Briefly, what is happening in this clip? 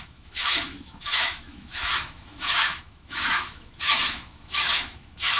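Hand milking: rhythmic squirts of milk from the teats hitting a bucket, a short hissing spurt with each pull.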